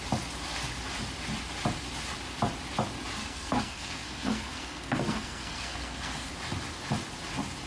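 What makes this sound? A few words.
frying pan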